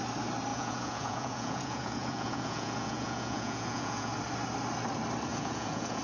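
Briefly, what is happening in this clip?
Wells Model 1200 horizontal band saw running, its 1-1/2 HP three-phase drive humming steadily while the blade cuts bar stock dry at slow speed with a low feed rate.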